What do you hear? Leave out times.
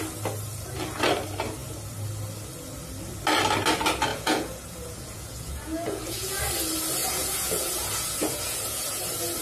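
Steel cookware clanking.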